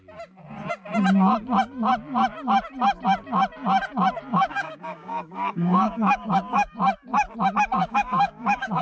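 Canada goose calls blown by hunters to work an approaching flock: rapid clucks and honks, about four a second, over deeper moaning notes.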